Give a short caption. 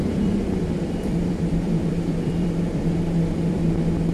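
Cabin sound of an Alexander Dennis Enviro 200 MMC single-deck bus on the move: a steady diesel engine and drivetrain drone.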